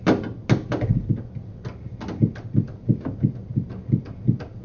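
A 1/4 inch nut driver unthreading a screw from a refrigerator freezer's plastic liner: a few sharp clicks as the driver is set on the screw, then a run of faint, even ticks, about four a second, as the screw is turned out.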